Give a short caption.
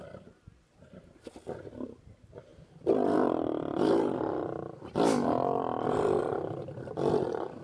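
A pride of lions growling as they feed together on a buffalo carcass.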